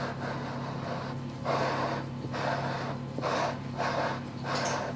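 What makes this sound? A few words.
hands on dough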